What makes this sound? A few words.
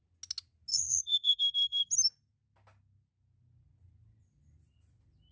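flycatcher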